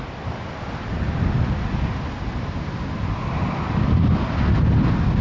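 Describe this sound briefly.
Wind buffeting the camera microphone in irregular gusts of low rumble.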